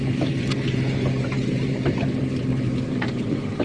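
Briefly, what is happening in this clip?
Small boat engine idling with a steady low hum, with faint scattered clicks and taps from the fishing line being handled.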